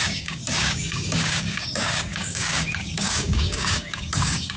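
Hand-held plastic trigger spray bottle pumped over and over, each squeeze a short hiss of water mist sprayed into a bird cage, about three squirts a second.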